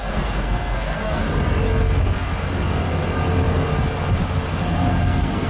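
A steady low rumble of a moving vehicle, with wind noise on the microphone.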